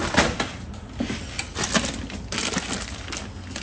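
Plastic packaging crinkling and crackling in irregular bursts, with a few light clicks, as food is handled.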